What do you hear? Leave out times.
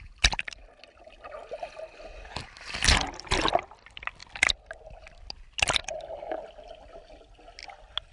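Swimming-pool water stirred by a swimmer, heard mostly from underwater: steady gurgling and sloshing with bubbles, broken by a dozen or so sudden splashes and knocks.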